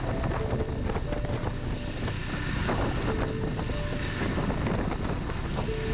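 Strong wind buffeting the helmet-mounted microphone over a motorcycle engine running at riding speed.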